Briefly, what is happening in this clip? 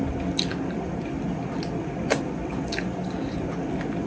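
Close-up eating sounds: chewing and biting mouthfuls of chicken biryani, with scattered clicks and scrapes of a metal spoon against a ceramic plate.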